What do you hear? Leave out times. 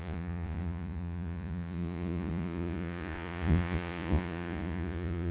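Car engine and road noise heard from inside the cabin.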